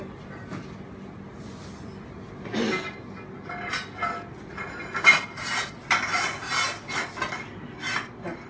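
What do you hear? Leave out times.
Galvanised steel support bars clanking and knocking against the metal clamp heads of rooftop equipment support legs as they are fitted, in irregular clinks and knocks of metal on metal.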